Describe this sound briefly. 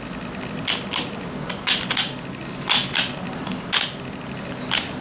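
Plastic Pyraminx puzzle being turned by hand.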